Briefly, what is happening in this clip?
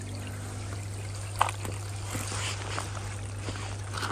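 A thin jet of water splashing and trickling onto a pond's surface, over a steady low hum.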